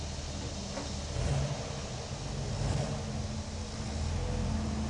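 Rebuilt Chevrolet 235 Stovebolt inline-six, bored to 244 cubic inches with a 264 3/4 race cam, dual carbs and dual exhaust, idling steadily, with small swells in level about one and a half seconds in and around three seconds.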